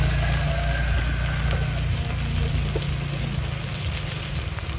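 Food sizzling in a hot pan: a steady frying hiss with faint scattered crackles, over a low steady hum.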